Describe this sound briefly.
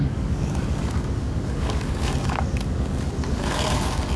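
Plastic toy tractor loader and toy trucks scraping and knocking on wet concrete.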